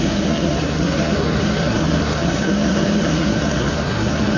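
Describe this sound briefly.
Two Firman W2000i inverter generators running in parallel under an electric load, giving a steady engine hum.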